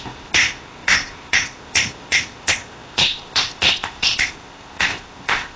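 Fingers snapping over and over, about fifteen sharp snaps at an uneven pace of two to three a second.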